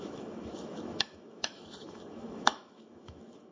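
Steel spoon mashing boiled potatoes in a bowl, with three sharp clinks of the spoon against the bowl about one, one and a half and two and a half seconds in; the last one rings briefly.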